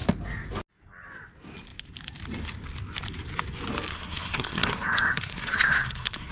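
Plastic wafer-roll wrappers crinkling and rustling as the packets are handled and laid out, with a crow cawing a few times, two louder caws in quick succession about five seconds in. The sound drops out briefly about half a second in.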